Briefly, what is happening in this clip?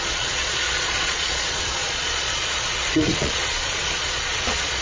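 Kitchen faucet running steadily, its stream splashing onto a sink full of mustard and turnip greens.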